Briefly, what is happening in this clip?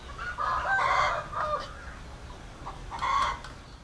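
Chickens clucking.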